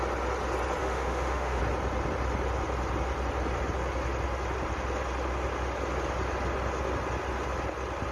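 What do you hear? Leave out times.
Heavy farm tractor engines running steadily under load.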